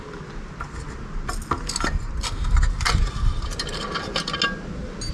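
Hex key turning a small screw in a motorcycle silencer's plastic end cover: scattered light metal clicks and scrapes, then plastic rubbing as the loosened cover is pulled off near the end.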